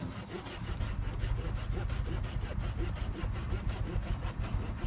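Hand pruning saw cutting through a tree branch in quick, even back-and-forth strokes, several a second.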